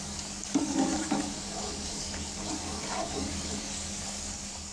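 Chicken and potato cutlets deep-frying in hot oil, with a steady sizzle. A metal spatula clinks and scrapes against the pan about a second in and again around three seconds.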